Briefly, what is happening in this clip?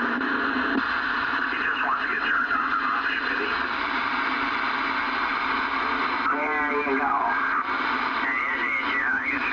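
Ranger RCI-2985DX ten-meter radio's speaker playing a steady hiss of band noise, with garbled, mistuned voices coming through in stretches and warbling up and down in pitch as the frequency and clarifier knobs are turned.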